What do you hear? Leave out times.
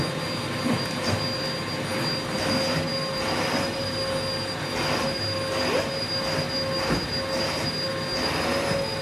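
Vacuum cleaner running steadily with a high, even whine over its rushing air noise, its hose nozzle drawn over a cat's fur, giving irregular scratchy strokes.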